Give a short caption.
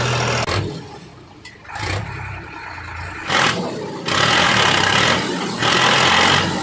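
Sonalika DI 42 tractor's diesel engine working hard.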